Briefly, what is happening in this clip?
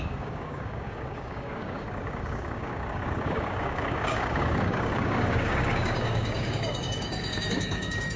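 Engines of WWII-era military vehicles driving slowly past at close range: a jeep.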